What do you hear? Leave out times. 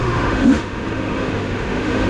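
Yamaha YZ250 two-stroke dirt bike engine pulling away from a stop and riding a dirt trail, its revs rising and falling again and again as the throttle is worked and the gears go up.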